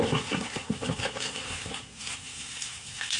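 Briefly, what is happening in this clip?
Plastic wrapping being crinkled and crumpled by hand as a toy piece is unwrapped, in irregular bursts of crackling.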